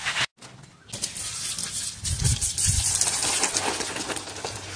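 Water from a garden hose spraying and pattering against a bare brick wall, a steady hiss with fine spatter, wetting the brickwork before plastering. It cuts out briefly about half a second in, then resumes.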